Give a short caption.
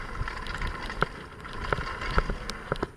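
Downhill mountain bike riding fast over a dirt and gravel trail: steady tyre noise and rattling from the bike, broken by repeated sharp thumps and knocks from bumps and landings.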